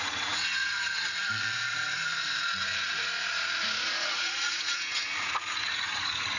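Circular saw starting up and cutting through a thin plywood strip, the motor whine and blade noise steady for about seven seconds, then stopping and winding down near the end.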